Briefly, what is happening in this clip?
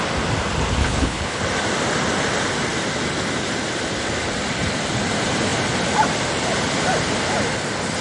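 Rough, wind-driven lake waves breaking and washing on a gravel shore, a steady rushing surf sound, with wind gusting on the microphone.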